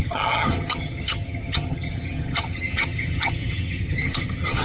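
A man chewing a mouthful of grilled fish, with irregular wet lip-smacking clicks every half second to a second. A short noisy burst comes about half a second in.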